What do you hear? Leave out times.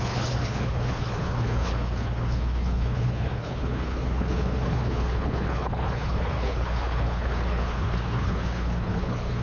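Yamaha 150 outboard motor running steadily under way, with water rushing in the boat's wake.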